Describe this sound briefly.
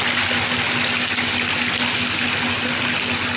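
Water cascading down a stone wall fountain and splashing into the trough at its foot.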